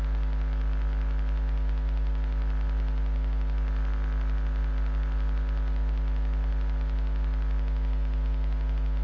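Steady electrical mains hum with a faint static hiss, unchanging throughout.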